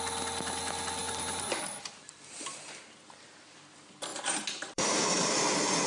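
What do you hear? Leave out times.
A small bench motor hums steadily.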